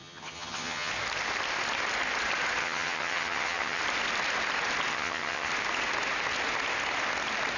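Audience applauding at the end of a piece, breaking out and building over about the first second, then steady and loud.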